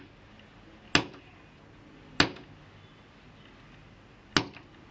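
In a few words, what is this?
hammer and chisel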